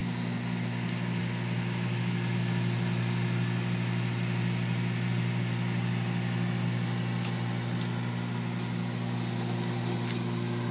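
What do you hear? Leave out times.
Hamilton Beach countertop microwave oven running mid-cycle, a steady electrical hum with a low buzzing tone.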